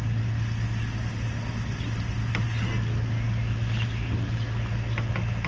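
A small electric motor on a fishing boat running with a steady low hum, with a few light clicks over it.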